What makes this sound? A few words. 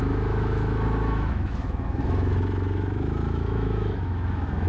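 ATV engine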